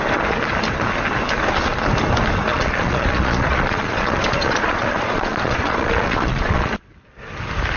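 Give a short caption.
Mountain bike tyres rolling over a loose gravel track on a climb, a steady crunching hiss dotted with small crackles and ticks of stones.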